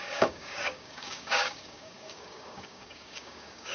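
A few short scraping rubs, the loudest about half a second in and another about one and a half seconds in.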